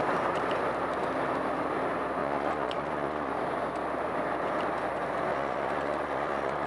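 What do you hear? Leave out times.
Truck driving on the road, heard from inside the cab: steady engine and road noise throughout.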